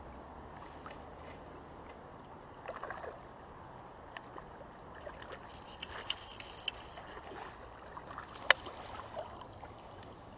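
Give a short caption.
River water gurgling and sloshing close by, with scattered small clicks and knocks.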